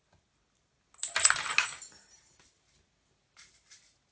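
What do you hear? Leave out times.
A kitten playing with an arch play mat and its dangling toys.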